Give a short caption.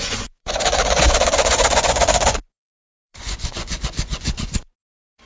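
Pencil scribbling on paper.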